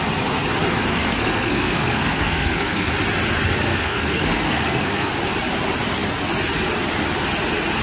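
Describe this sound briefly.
Pressure washer wand with a fan nozzle rinsing wet limestone paving: a steady hiss of spray over the stone.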